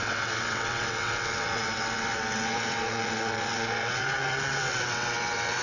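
The 31 cc two-stroke string-trimmer engine of a sixth-scale Sunny Jim thunderboat hydroplane running at speed, a steady engine note whose pitch dips and climbs back about four seconds in.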